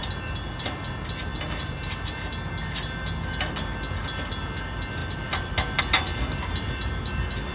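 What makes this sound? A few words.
vehicle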